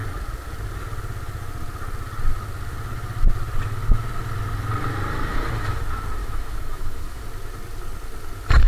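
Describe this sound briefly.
Motorcycle engine and road noise while riding, muffled by the camera sealed inside its case.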